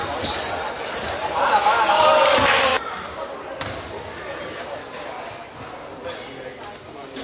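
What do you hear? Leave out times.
Indoor basketball game sounds in a large, echoing gym: a basketball bouncing on the hardwood court, short high sneaker squeaks, and players' shouts and calls.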